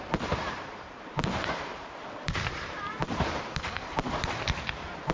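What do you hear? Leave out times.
Fireworks display.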